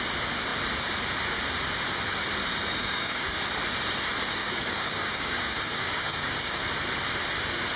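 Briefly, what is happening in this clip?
Steady outdoor background hiss, strongest high up.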